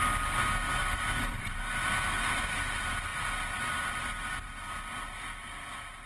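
2012 Zero S ZF9 electric motorcycle at speed: a steady high motor whine over wind rushing past the on-board microphone, fading out near the end.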